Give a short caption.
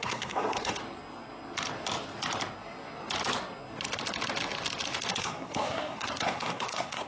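Computer keyboard being typed on in quick runs of keystrokes separated by short pauses, with a few louder single key presses.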